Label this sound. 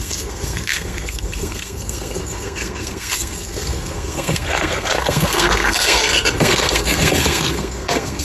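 cable stripping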